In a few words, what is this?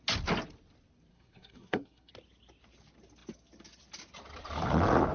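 car engine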